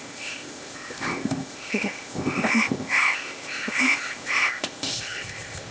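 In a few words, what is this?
animal calls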